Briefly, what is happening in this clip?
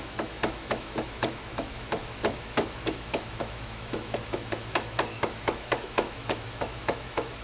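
A ratchet wrench clicking as it tightens a nut holding a grass chute guard onto a riding mower's deck.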